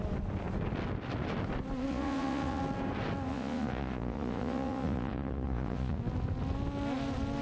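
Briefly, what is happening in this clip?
Drone's electric motors and propellers whining, the pitch repeatedly rising and falling as the throttle changes, over a steady rush of wind.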